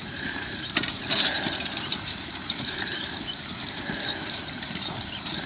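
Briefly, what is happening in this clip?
A draft team of mules or horses walking with a plow, hooves and harness sounding in an even walking rhythm.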